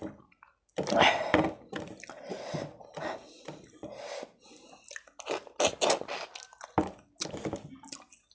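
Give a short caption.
Close-miked sounds of a person eating rice and fish curry by hand: chewing and wet mouth sounds, with fingers squishing and mixing rice on a plate in between. The sounds come irregularly, with a few louder smacks among them.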